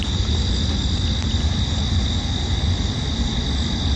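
A faint, steady chorus of night insects such as crickets, a high even trill, with one sharp click about one and a half seconds in.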